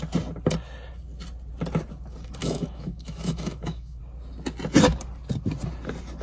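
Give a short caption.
Utility knife slicing and tearing through car floor carpet: irregular scraping cuts with scattered sharp clicks and a few louder snaps.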